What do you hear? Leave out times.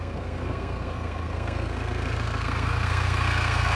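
An off-road 4x4's engine running with a steady low rumble and a rising hiss.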